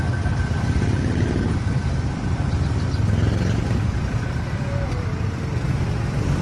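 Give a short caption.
Street traffic: motorbike and car engines running and passing in a steady low rumble.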